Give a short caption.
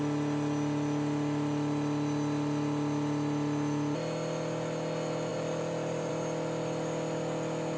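Ferrari 308 GTS's carburetted 2.9-litre V8 running under load on a hub dyno.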